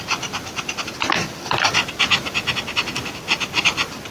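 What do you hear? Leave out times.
Coloured pencil scratching on paper in runs of quick, short strokes, faint, with a few louder sharp clicks now and then.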